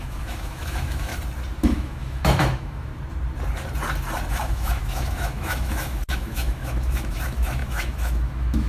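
Silicone spatula stirring and scraping a thick caramel and condensed-milk mixture around a pot in quick repeated strokes, working the hardened caramel lumps into the milk. Two knocks come about one and a half seconds in.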